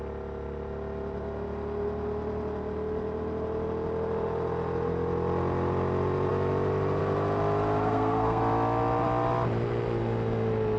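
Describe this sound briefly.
Yamaha MT-07's parallel-twin engine through a Danmoto aftermarket exhaust, pulling steadily higher in revs and growing louder inside a road tunnel.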